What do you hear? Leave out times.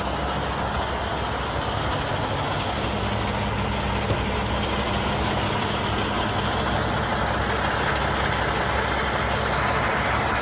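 Diesel engine of a 2018 International LT truck idling steadily.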